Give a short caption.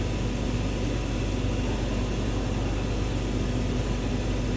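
Steady machine hiss and hum of a running 6000 W fiber laser cutting machine.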